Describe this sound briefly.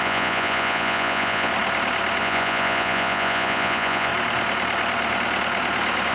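1991 Case 590 Construction King backhoe.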